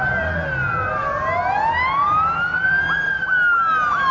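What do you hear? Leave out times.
Several emergency vehicle sirens sounding at once, their slow rising and falling wails overlapping.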